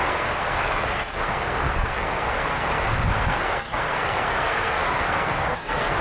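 Steady wash of choppy harbour water and wind, with three short, very high, thin chirps about two seconds apart from a small bird.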